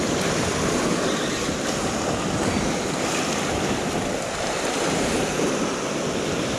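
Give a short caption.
Steady rushing of wind on the microphone and sea surf washing against the rocks, with a few short high hisses.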